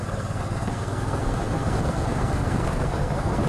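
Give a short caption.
Motorcycle running under way.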